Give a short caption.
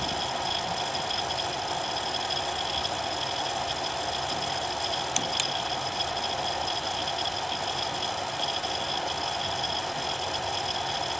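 Seagate BarraCuda ST2000LM015 5400 rpm 2.5-inch hard drive spinning with a steady whir and a high whine.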